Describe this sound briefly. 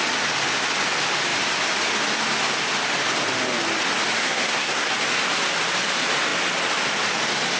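Steady rush of water from a standing-wave surf ride, a thin sheet of pumped water flowing fast over its sloped surface.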